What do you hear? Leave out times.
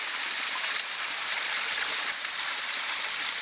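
Small woodland waterfall: a thin stream of water spilling down a rock face into a shallow pool, making a steady, high-pitched splashing hiss.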